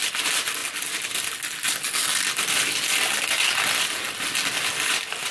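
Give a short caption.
Packaging crinkling and rustling as hands unwrap the contents of a gift box.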